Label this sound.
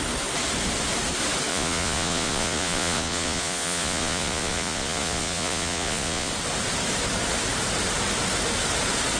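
waterfall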